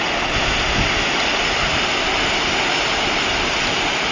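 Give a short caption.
Trinity River rapids rushing steadily, with gusts of wind now and then buffeting the microphone with low rumbles.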